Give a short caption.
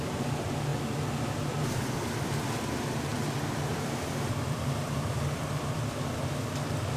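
Steady low hum with an even hiss from a kitchen ventilation fan running.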